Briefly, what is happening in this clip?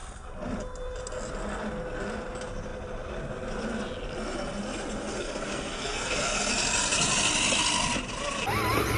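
Electric motor and gearbox of a 3D-printed radio-controlled Unimog model truck whining as it crawls over dirt, the pitch rising and falling with the throttle.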